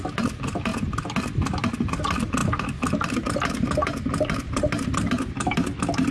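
A motor running steadily, with a fast fine ticking over a low hum.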